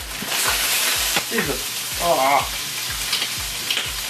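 Turkey bacon and chicken sausages sizzling and spitting hot fat in a frying pan, with the sizzle swelling louder about half a second in, and metal tongs clicking against the pan as the meat is turned.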